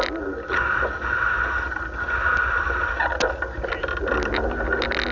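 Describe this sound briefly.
Bicycle ride recorded from a bike-mounted camera: a constant rattle of the bike and camera mount over the path surface, with low wind and road rumble and a few sharper knocks.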